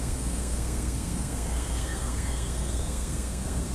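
Steady hiss across the whole range with a constant low hum underneath: the background noise of the recording, heard during a pause in the narration.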